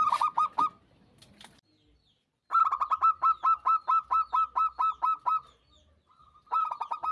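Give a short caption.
Zebra doves (perkutut) cooing.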